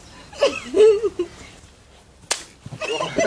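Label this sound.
water balloon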